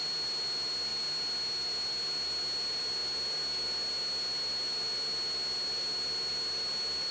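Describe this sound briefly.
Steady in-flight cabin noise of a Cessna 172 Skyhawk.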